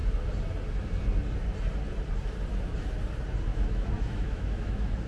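Steady low rumble of a large ferry's engines and onboard machinery, heard from inside the ship.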